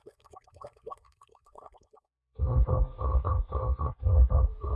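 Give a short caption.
Frog calls: a rapid trill of short rising pulses.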